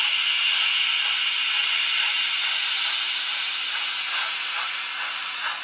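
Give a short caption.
Live-steam model steam locomotive hissing steadily.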